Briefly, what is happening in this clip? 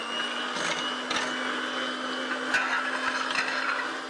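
Electric hand mixer whipping cream in a glass bowl. After a few knocks.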